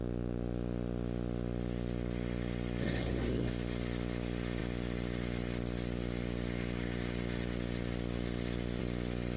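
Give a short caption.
A steady low buzz, a deep hum with many overtones that never changes in pitch or level.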